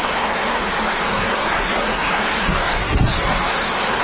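A steady high-pitched tone over faint hiss, with a brief low thump a little after three seconds in.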